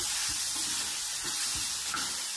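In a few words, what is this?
frying pan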